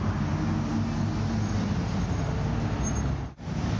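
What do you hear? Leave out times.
Ferrari V8 supercar engines revving and accelerating in street traffic, the engine note falling and rising through the gears, with two brief dropouts.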